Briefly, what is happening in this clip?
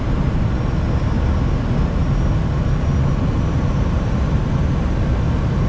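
Airbus A320 cockpit noise on final approach: a steady, low rushing of air and engine noise.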